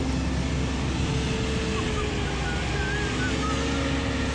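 Truck-mounted water-well drilling rig running, its engine a steady drone.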